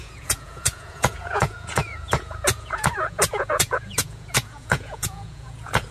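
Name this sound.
chopping knife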